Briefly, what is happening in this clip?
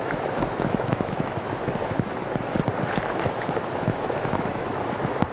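Heavy rain, with many drops striking close to the microphone as sharp pops over a steady rush of floodwater.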